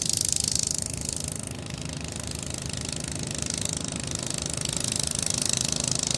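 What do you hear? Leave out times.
Wheel Horse garden tractor engine running steadily under load while pulling a plow through the soil.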